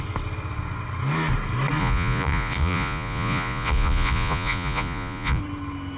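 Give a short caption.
Snowmobile engine revving up and down repeatedly while riding through snow, with frequent knocks and clatter from the ride.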